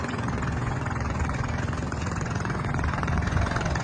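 An engine running steadily, an even motor sound with no change in speed.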